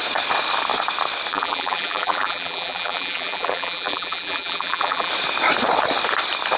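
Night insects chirping in a steady pulsing rhythm, about four pulses a second, with scattered footsteps crunching over it.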